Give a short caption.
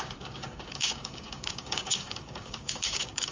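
Scattered light clicks and taps of airsoft pistol parts being handled and fitted together, a handful of sharp knocks at irregular intervals.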